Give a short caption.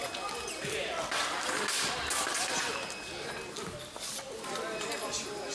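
Indistinct voices chattering in a large sports hall, with several sharp knocks and thuds scattered through.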